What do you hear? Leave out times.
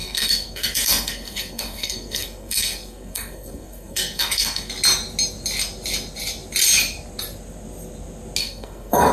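Screwdriver working the small cylinder-head screws out of a Novarossi Bonito nitro engine: a run of light metallic ticks and clinks.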